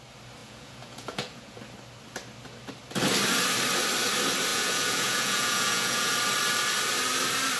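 Food processor motor running, its blade chopping red onion and garlic, with a steady whine. It starts suddenly about three seconds in and winds down near the end. Before it, a few light knocks as the clear plastic lid is fitted.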